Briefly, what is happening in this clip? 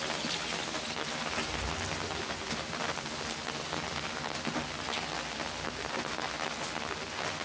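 Steady rain falling on a wet street, with many individual drops ticking sharply over an even hiss.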